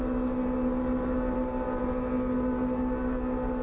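Kawasaki ZX-25R inline-four with an Arrow exhaust, running at steady high revs while cruising in fifth gear at about 73 km/h, heard from the rider's seat with a low road-and-wind rumble underneath.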